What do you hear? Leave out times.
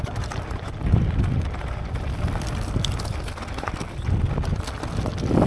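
Electric mountain bike riding over rocky ground: tyres and frame clatter with irregular knocks, while wind buffets the microphone.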